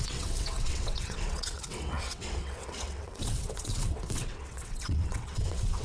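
A person chewing a mouthful of masala dosa, with irregular small clicks and soft thumps.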